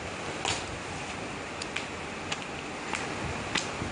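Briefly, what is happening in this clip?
Pages of a bound paper notes booklet being turned by hand: a run of short, crisp paper flicks over a low hiss.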